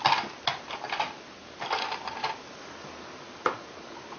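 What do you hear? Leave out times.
Plastic parts of a toy vacuum cleaner being handled: its hollow plastic wand tubes and nozzle fittings clicking, tapping and rattling as they are pushed together.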